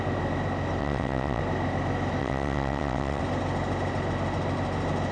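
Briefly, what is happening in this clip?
DR1A diesel multiple unit pulling out and rolling past slowly.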